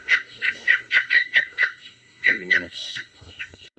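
Chicken clucking in a rapid run of short calls, about five a second, that stops about two seconds in. A brief voice follows a little later.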